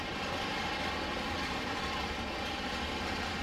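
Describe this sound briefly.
Big Thunder Mountain Railroad's mine-train coaster cars running along the track, heard from a seat on board: a steady, loud mechanical clatter and rumble with a constant hum in it, with no break or change.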